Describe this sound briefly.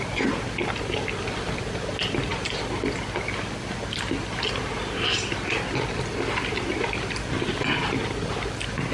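Close-miked eating: a man chewing pork rib meat and spooned bean stew, with many small mouth clicks and a few sharper clicks.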